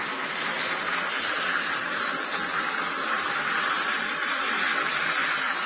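Tap water running steadily, an even hiss with no breaks.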